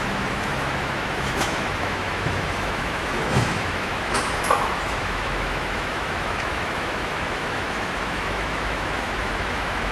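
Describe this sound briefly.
Steady hiss with scattered light clicks and taps of an aluminium engine cover and plastic fuel-pump hoses being handled on a workbench.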